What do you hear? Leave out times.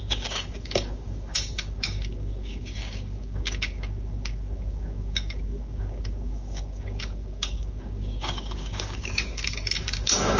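Handheld vegetable peeler scraping the skin off a ripe peach in many short, faint strokes, with small clicks.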